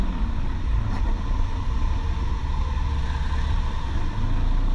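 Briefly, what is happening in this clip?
Polaris RZR XP 1000 side-by-side's twin-cylinder engine running steadily as it drives a rough dirt trail, a constant low drone mixed with wind noise.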